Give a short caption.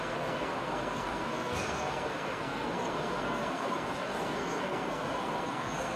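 Steady background hum and hiss of a busy exhibition hall, with no clear words, while an OO gauge model train of an electric locomotive and coaches rolls slowly along the layout.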